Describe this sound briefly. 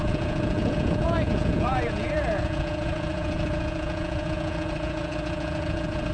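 Small outboard motor running at slow trolling speed, a steady hum that holds one pitch throughout.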